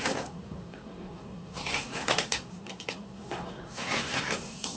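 Pages of a spiral-bound album photo book being turned by hand: faint paper rustling, with soft swishes near the start, about two seconds in and about four seconds in.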